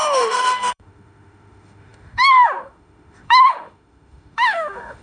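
A fluffy golden puppy howls, over other overlapping falling tones, until the sound cuts off abruptly about half a second in. After a pause, a beagle puppy gives three short howling yelps about a second apart, each falling in pitch.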